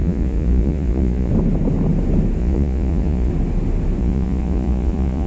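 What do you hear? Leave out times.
Steady low drone of a car ferry under way, with wind buffeting the microphone.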